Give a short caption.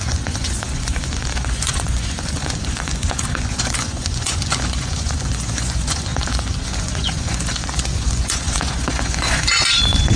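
Wood fire crackling.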